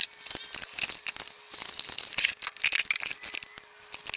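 Close handling noise: a quick, irregular run of clicks, taps and rustles as hands move things near the microphone, busiest in the middle, over a faint steady hum.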